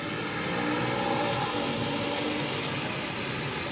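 Street traffic on a rain-wet road: a car's engine with its tyres hissing on the wet pavement, swelling a little about a second in and then easing off.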